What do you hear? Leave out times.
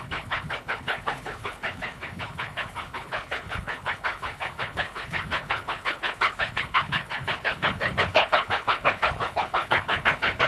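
NSW C38-class steam locomotive 3801 working hard.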